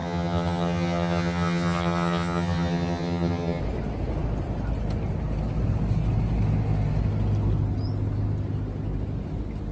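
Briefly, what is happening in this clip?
Heavy diesel road trains driving past: a steady low engine drone with tyre noise.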